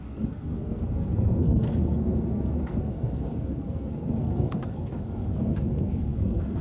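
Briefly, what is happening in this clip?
Thunder rolling.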